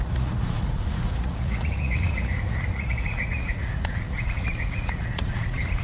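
A bird calling in one long rapid trill that starts about one and a half seconds in, over a steady low rumble and a few faint ticks.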